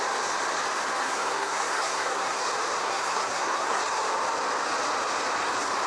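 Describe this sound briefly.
Garuda Indonesia Airbus A330 jet engines running on a wet runway: a loud, steady roar with a faint whine drifting in pitch now and then.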